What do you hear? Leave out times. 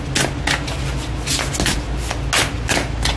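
A deck of tarot cards being shuffled by hand.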